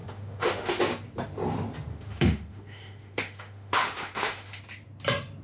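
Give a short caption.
Clear plastic meat tray and its plastic film crackling and crinkling as the film is peeled open on a pack of raw chicken: irregular sharp crackles.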